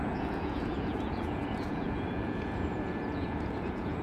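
Steady outdoor background roar, with a few faint bird chirps about half a second in.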